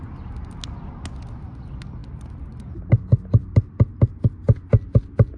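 Wood fire crackling faintly in a mud stove under a steaming pot. About two and a half seconds in, a heavy cleaver starts chopping wild greens on a wooden board: a steady run of sharp chops, about four or five a second.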